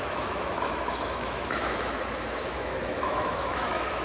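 Pickleball rally: several sharp pops of paddles striking the plastic ball and the ball bouncing on the hardwood court, echoing in a large gym. A short high squeak from shoes on the floor comes about halfway through.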